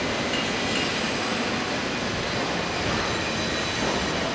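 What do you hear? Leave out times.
Steady construction-site din.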